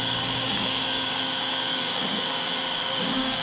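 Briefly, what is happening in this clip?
CNC router spindle running with a small end mill cutting into delrin.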